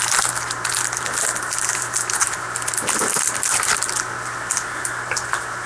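Plastic trading-card pack wrapper crinkling and tearing as it is opened and peeled off the cards, in irregular crackles that thin out after about four seconds.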